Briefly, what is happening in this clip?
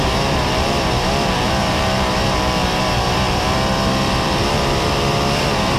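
Sprint car's 410 V8 engine at racing speed, picked up by a microphone on the car itself.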